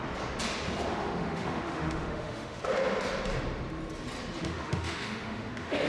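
Hammer knocks on a wooden cross echoing in a large church: three sharp blows, about half a second in, about two and a half seconds in and near the end, each leaving a lingering echo.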